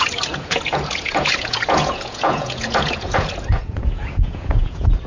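Water being poured and splashed at a concrete washbasin, scooped and tipped from a small bowl into a plastic dish in irregular splashes. About two-thirds of the way through, the splashing stops and a few soft, low thumps follow.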